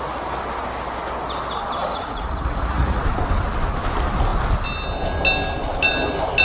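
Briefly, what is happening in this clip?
Diesel freight locomotive in old Illinois Central paint passing.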